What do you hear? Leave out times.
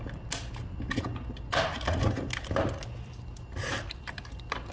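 Irregular clicks, taps and knocks of a plastic alarm clock case being taken apart by hand with a screwdriver: screws turning out, plastic parts clicking and snapping as the case is pried open, and pieces set down on a wooden bench.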